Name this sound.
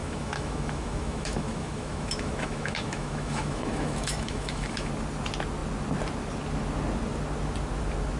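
screwdriver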